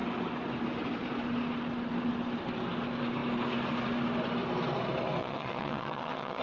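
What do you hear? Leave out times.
Transformer at an electrical substation arcing and burning, giving a loud, steady electrical hum under a dense rushing roar.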